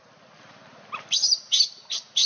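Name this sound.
monkey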